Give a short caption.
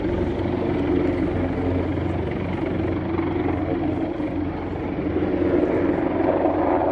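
A steady mechanical drone with a low hum beneath it, swelling and easing a little in loudness.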